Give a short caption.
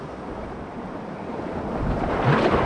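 Surf washing onto a rocky shore, with wind rumbling on the microphone.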